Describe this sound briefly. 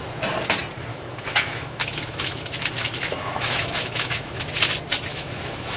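Aluminium foil crinkling in short, faint rustles as a foil-wrapped pork butt is handled on a Weber kettle's grill grate.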